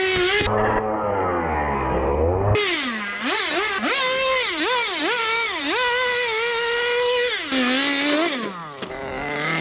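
Nitro RC drift car's small glow-plug engine, revved hard and let off over and over as the car is driven, a high buzzing note swooping up and down. For about two seconds near the start it sounds muffled and deeper.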